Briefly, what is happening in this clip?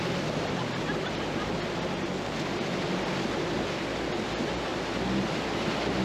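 Water splashing and rushing around the wheels as a Toyota pickup drives through a deep creek crossing, with the truck's engine running low underneath.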